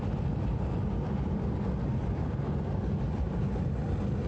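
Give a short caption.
Steady low rumble of road and engine noise inside a moving car's cabin.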